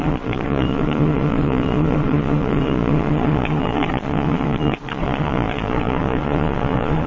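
Steady drone of a vehicle's engine and road noise, heard from inside the cab while driving. The level dips briefly about four and a half seconds in.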